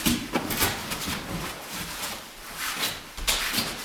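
Irregular footsteps and scuffs of a person and a dog walking together on carpet, with a few short knocks.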